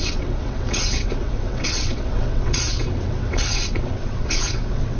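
Hand ratchet wrench clicking in six short strokes, about one a second, running a nut down a coilover shock shaft while an Allen key holds the shaft from spinning.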